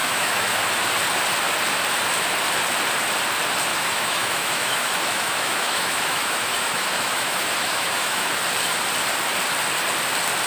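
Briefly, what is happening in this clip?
Heavy rain pouring onto a flooded street: a steady hiss of drops hitting the water.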